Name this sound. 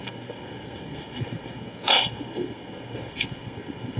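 hands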